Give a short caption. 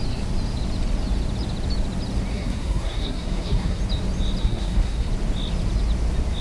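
Wind buffeting the microphone with a steady low rumble, over small birds chirping and giving short rapid trills in the distance.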